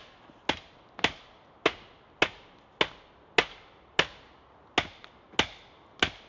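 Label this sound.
hand saw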